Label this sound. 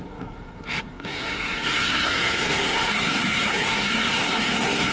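cordless drill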